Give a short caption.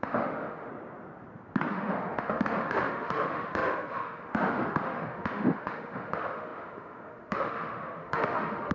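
Shotguns firing on a driven game shoot: a rapid scatter of about two dozen shots from several guns, each a sharp crack with a short echoing tail.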